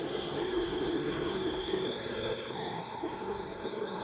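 Linton/ERCP 80N model turbojet spooling up during its automatic restart, a high whine slowly rising in pitch over a steady rushing noise.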